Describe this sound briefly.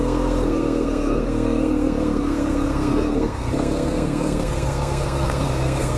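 Enduro dirt bike engine pulling under throttle.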